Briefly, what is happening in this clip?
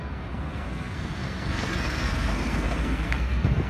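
Road vehicle noise.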